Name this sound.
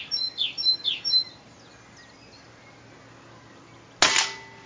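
air rifle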